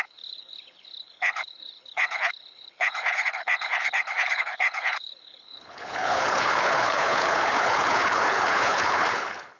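A frog croaking in short calls over a steady high insect trill. The croaks come as separate bursts at first, then run together in a rapid pulsing series for about two seconds. About six seconds in, a broad, steady rush of noise lasts about three and a half seconds and then cuts off.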